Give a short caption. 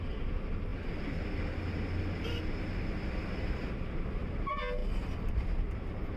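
Inside the cab of a moving bus: the bus's engine running with a steady low rumble, road noise and cabin rattle as it drives through town traffic. A few short vehicle-horn toots sound now and then.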